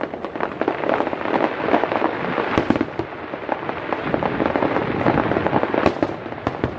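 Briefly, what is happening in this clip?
Aerial fireworks display: shells bursting with many sharp bangs over a near-continuous crackling of burning stars that swells and fades in waves.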